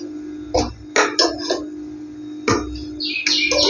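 A metal ladle knocking and scraping against a metal cooking pot while stirring a simmering vegetable curry: a few sharp clinks spread across the first three seconds, then a longer stretch of scraping and stirring near the end, over a steady low hum.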